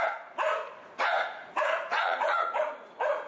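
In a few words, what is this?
dog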